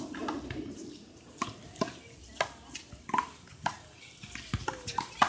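A one-wall handball rally: sharp, irregular slaps of a palm striking the small rubber ball and the ball smacking off the wall and the court, about ten in all.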